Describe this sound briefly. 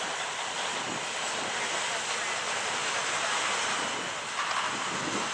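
Steady rushing roll of a long intermodal freight train's container and trailer cars passing on steel rails.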